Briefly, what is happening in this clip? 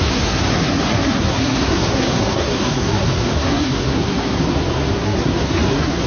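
Ocean waves breaking on a rocky shore.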